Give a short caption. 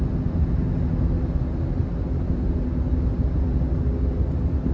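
Steady engine and road rumble heard inside a moving car's cabin.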